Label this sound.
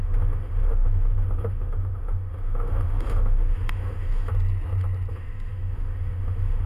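car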